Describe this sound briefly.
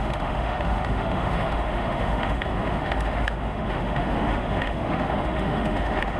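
Steady rush of wind on a moving camera's microphone, mixed with tyres rumbling and rattling over a gravel track.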